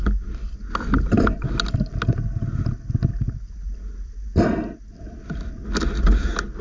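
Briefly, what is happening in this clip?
Muffled water noise heard underwater as a freediver moves.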